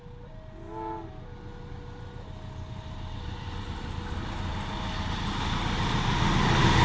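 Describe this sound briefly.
Diesel-hauled KA Menoreh economy passenger train approaching and passing close by.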